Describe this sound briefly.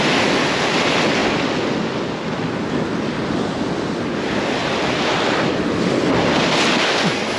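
Ocean surf on the shore.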